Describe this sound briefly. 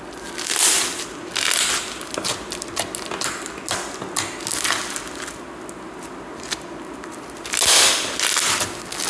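Foam-bead slime being stretched and squished by hand: scattered sticky clicks and small pops.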